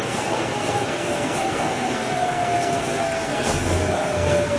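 Cabin running noise of a Sanyo 6000 series electric train slowing for a station stop: a steady rumble with the traction motors' whine falling slowly in pitch as it brakes. Two short low thumps come about three and a half seconds in.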